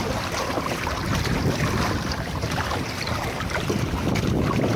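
Choppy water splashing and slapping irregularly against the hull of a Hobie sailing kayak under way, with wind rumbling on the microphone.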